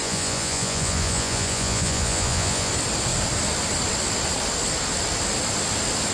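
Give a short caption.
Wind blowing through the trees and rustling leaves, buffeting the microphone with uneven low rumbles over a steady high hiss.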